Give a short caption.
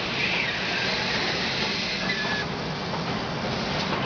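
Industrial bag-closing sewing head running as it stitches a woven polypropylene sack, a steady mechanical clatter mixed with hissing machinery noise.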